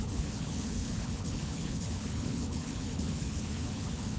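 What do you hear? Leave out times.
Gravity-feed paint spray gun hissing as it sprays.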